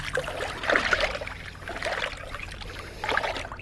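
Water splashing and sloshing as a large redfish is held at the surface by hand and moved about, in irregular splashes, loudest about a second in.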